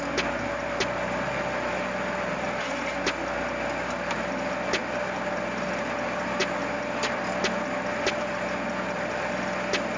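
A forage chopper (chaff cutter) running steadily with a constant hum, while green fodder is fed in and chopped, giving sharp snaps at irregular intervals of about half a second to a second.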